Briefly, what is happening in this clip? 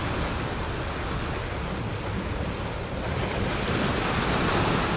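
Ocean surf.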